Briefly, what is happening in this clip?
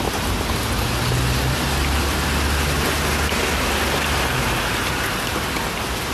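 Steady rain falling on leafy shrubs, an even hiss.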